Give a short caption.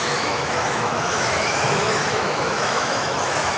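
Several modified-class electric RC off-road buggies racing together: high-pitched motor and gear whines that rise and fall over and over as the cars accelerate and brake, over a steady hiss of tyres on the floor.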